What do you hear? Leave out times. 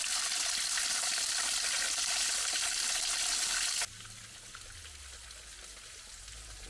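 Small waterfall splashing down through a gap of icicles and snow, a steady hiss of falling water.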